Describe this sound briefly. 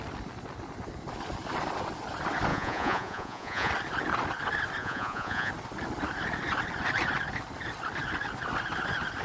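Surf washing on the shore and wind buffeting the microphone.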